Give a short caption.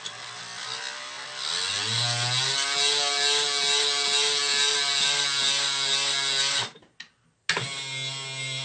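Car window-lifter gear motor driving a mini mill's lead screw through a simple pin-and-slot clutch, running with a geared whine.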